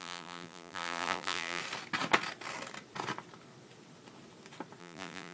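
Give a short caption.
Scissors cutting paper: short snips and paper rustling.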